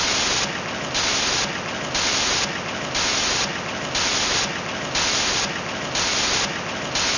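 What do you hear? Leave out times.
Dancing-fountain water jets running, with a steady hiss of falling, splashing water.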